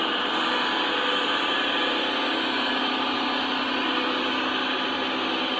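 Model coal train running on the layout track: a steady whirring rumble of the locomotives' motors and the loaded hopper cars' wheels rolling past.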